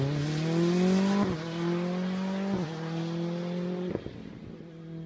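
Ford Fiesta rally car's engine accelerating hard away, its pitch climbing through the gears with sharp drops at upshifts about one and two and a half seconds in, then fading as the car drives off into the distance.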